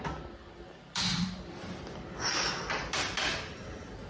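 Gas stove burner being lit and a frying pan handled on the hob: a few separate knocks and clicks. The loudest is a ringing metal clank near the end, as the pan meets the burner grate.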